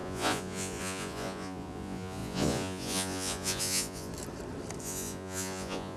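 Heavy fabric grill cover and its strap rustling and scraping as the strap is pulled tight, in a few brief scratchy bursts.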